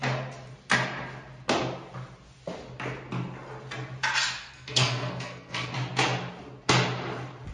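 Sharp knocks and clicks, about half a dozen, with scraping between them, as glazing clips are pushed and tapped into the frame of a glass bathroom door to hold the glass. A steady low hum runs underneath.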